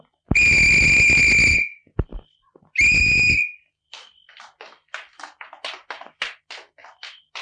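A night watchman's whistle blown in two shrill blasts, a long one of over a second and a shorter one about two seconds later. These are followed by quick running footsteps, about four a second.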